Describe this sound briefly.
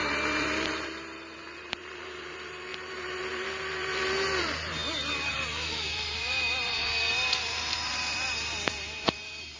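Fly Wing FW450 electric RC helicopter in flight.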